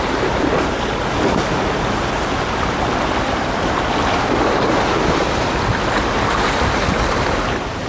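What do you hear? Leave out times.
Waterfront ambience: wind buffeting the microphone over lapping harbour water, a steady rushing noise broken by short gusts.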